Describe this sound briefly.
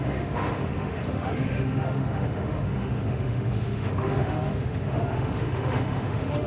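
Busy street-food stall ambience: a steady low rumble with background voices and scattered clatter.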